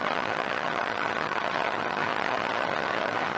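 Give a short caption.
Radio-controlled A-10 model aircraft in flight, heard from its onboard camera: a steady motor whine over a loud rush of air.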